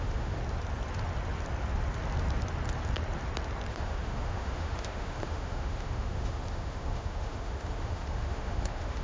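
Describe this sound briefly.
Open wood campfire crackling, a steady hiss with scattered sharp pops, over a low steady rumble.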